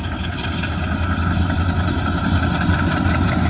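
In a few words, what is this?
diesel locomotive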